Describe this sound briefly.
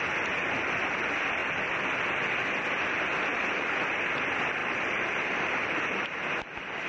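Steady rushing of a swollen, fast-flowing river in flood.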